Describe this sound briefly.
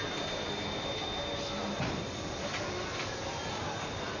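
Heritage passenger carriages and a water tank wagon rolling past on the rails: a steady rumble of wheels on track with a thin, steady high-pitched wheel squeal and a couple of knocks.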